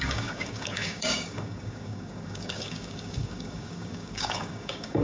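A whisk stirring béchamel in a stainless steel pot, with one sharp metal clink against the pot about a second in. Near the end, milk is poured from a carton into the sauce.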